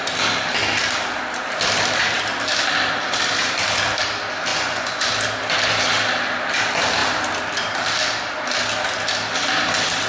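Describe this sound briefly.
Many small plastic balls rolling and clattering through a plastic marble run, spinning around a plastic funnel bowl and dropping into the tubes: a steady, dense stream of rattling clicks over a continuous rolling sound.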